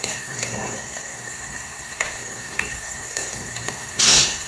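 Breaded slice of bread lying in a small frying pan of heating oil, with scattered pops and crackles as the oil begins to fry it, and one short loud hiss about three and a half seconds in.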